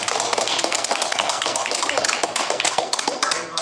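A small group applauding with dense, uneven handclaps, with voices talking among the clapping.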